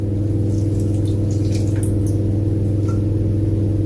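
Melted butter poured from a saucepan onto oats and sugar in a glass bowl: a few faint wet drips over a steady low hum.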